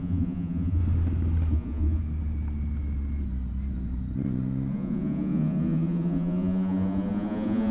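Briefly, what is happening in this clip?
Triumph Street Triple 675's inline three-cylinder engine running under way.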